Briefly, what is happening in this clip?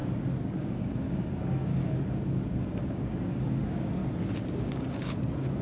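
Steady low machine hum of supermarket refrigerated display cases.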